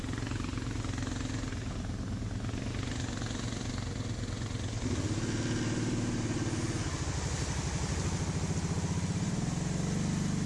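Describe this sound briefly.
ATV engine running while the quad drives through a water-filled mud rut.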